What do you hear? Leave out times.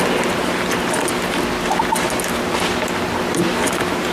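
Small metal clicks and ticks of a Phillips screwdriver engaging and turning a small screw into the plastic cam assembly of a linear actuator, with a couple of sharper clicks among them.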